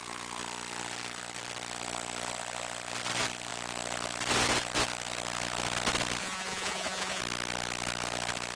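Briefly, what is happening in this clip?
Multirotor's electric motors and propellers buzzing steadily in flight, with crackling wind buffets.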